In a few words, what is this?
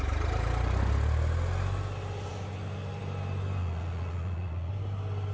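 engine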